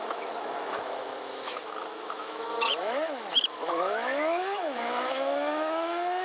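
Jeepney engine heard from inside the cabin, its pitch rising as it accelerates and dropping back at each gear change or let-off, several times over, ending with a long climb that drops near the end. A few short high squeaks are heard in the middle.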